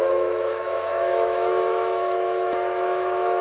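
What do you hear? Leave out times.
C11 325 steam tank locomotive's steam whistle blowing one long blast over a rush of hissing steam. It starts with a brief short note.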